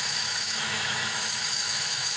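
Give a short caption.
Wood lathe running while a hand chisel cuts into a spinning wooden blank: a steady scraping hiss of the cut over the lathe's running noise, swelling and easing as the tool is worked.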